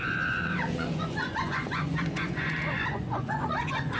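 Chicken clucking and squawking: a long squawk at the start, a run of short clucks, then another squawk about three seconds in.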